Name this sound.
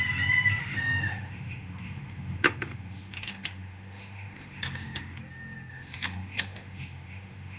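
rooster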